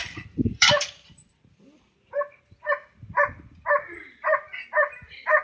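Flat-coated retriever barking, then a steady run of short, quieter yips about two a second.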